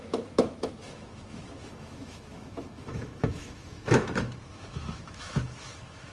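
Scattered clicks and knocks of a storage heater's front casing being unclipped and worked loose, the loudest knock a little over three and a half seconds in.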